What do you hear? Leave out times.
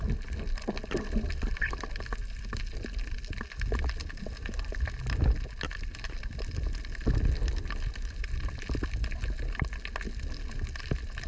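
Underwater ambience picked up by a submerged camera: water sloshing and gurgling against the housing, with many small clicks and a few louder low thumps.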